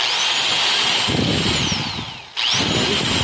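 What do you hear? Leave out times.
New angle grinder with no disc fitted, test-run free for the first time.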